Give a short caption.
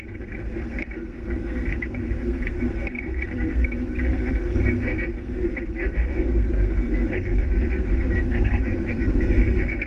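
Off-road vehicle engine running hard and steadily as it drives over a bumpy grass track, with rattling and jolts from the rough ground.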